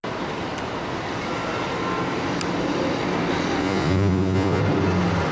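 Traffic noise in a jammed city street. About four seconds in, a louder low drone lasts for about a second and a half, then fades back into the traffic.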